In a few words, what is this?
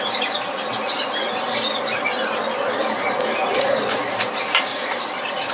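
sandpaper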